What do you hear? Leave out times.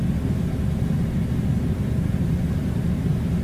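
Steady low rumbling noise that doesn't change.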